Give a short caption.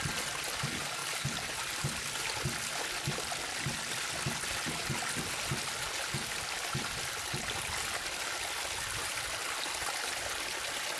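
Water running steadily down a narrow channel cut in a mud bank and pouring into a woven fish trap, splashing without a break.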